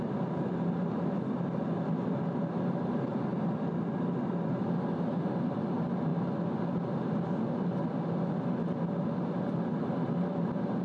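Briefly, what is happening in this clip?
Steady cabin noise of a Boeing 777-200 in cruise: the even rush of engines and airflow heard through the fuselage from a window seat over the wing, with a few faint steady hums in it.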